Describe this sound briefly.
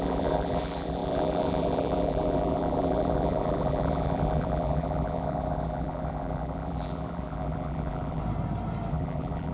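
A train passing on the line.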